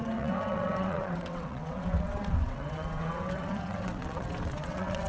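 A herd of suckler cows and calves mooing, many calls overlapping without a break.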